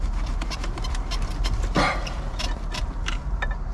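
Irregular metallic clicks and clanks of oil filter pliers gripping and slipping on the crankshaft pulley while the crank of a flood-soaked OMC 3.0 marine engine is forced round by hand, with one louder knock about two seconds in. A steady low rumble runs underneath.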